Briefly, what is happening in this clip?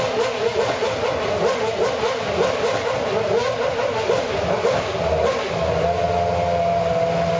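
McLaren MP4-23 Formula One car's 2.4-litre Mercedes-Benz V8 running, its revs rising and falling rapidly as the throttle is blipped.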